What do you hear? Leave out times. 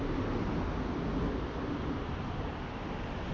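Steady city traffic rumble with wind buffeting the microphone.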